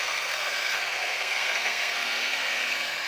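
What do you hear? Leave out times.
Electric jigsaw cutting an opening in a wooden board, running steadily at full speed.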